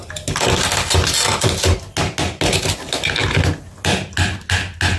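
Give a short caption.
Hands taking a smartphone apart with metal nippers and a pry tool: a long run of quick clicks, snaps and knocks of metal on plastic and cracked glass.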